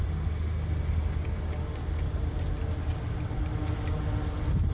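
Car engine idling close by, a steady low rumble, with a brief thump near the end.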